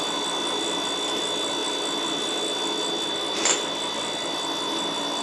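Steady background hum with a thin high whine, and one short click about three and a half seconds in.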